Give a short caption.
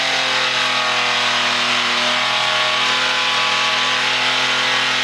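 Custom burnout tow truck's engine held at high revs while its rear tyres spin and squeal through a smoking burnout.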